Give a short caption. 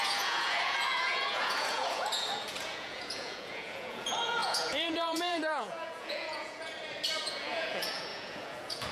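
Basketball bouncing on a hardwood gym floor amid steady crowd chatter in a large, echoing gym.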